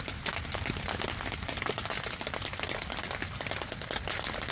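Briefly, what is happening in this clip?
Rain falling on a taut tent fly, heard from inside the tent: a dense, irregular run of sharp drop hits.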